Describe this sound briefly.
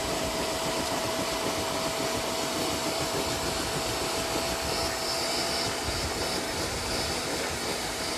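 Wet-pickup vacuum's motor running steadily with a high whine over a rushing hiss of suction, drawing water from a soaked rug.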